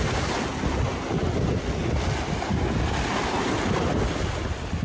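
Sea waves breaking and washing in a steady surging rush, fading out near the end.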